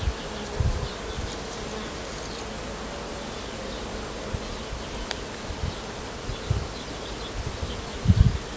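Wind buffeting the microphone in a few short low thumps, the strongest near the end, over a faint steady buzzing drone.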